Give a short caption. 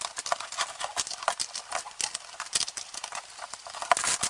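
Plastic Lego bricks clicking and clattering as they are pressed together, pulled apart and sorted, a fast, dense run of small clicks, sped up.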